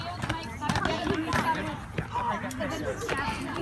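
Padded practice weapons knocking against shields and each other in a scatter of sharp hits, the loudest about a second in and just before the end, over children's voices calling out across the field.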